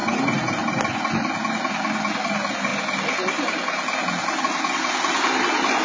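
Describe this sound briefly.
Bus engine idling steadily, with faint voices.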